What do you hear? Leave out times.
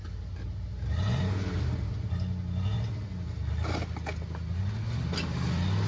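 Full-size Ford Bronco engine revving up and down in swells while it crawls over loose rocks in low gear.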